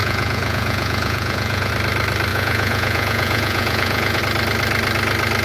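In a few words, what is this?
tractor engine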